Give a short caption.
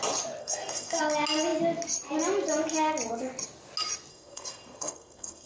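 Metal spoon scraping and clinking against a ceramic bowl as the last of the food is scooped out, with a few sharper clinks.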